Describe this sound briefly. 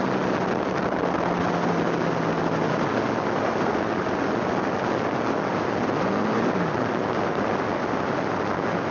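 Wind rushing over a camera on a moving sport motorcycle.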